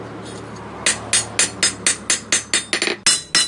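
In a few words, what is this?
grinder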